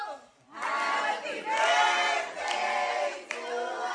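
A small group of people singing together in long drawn-out notes, several voices at once, with a short break about half a second in.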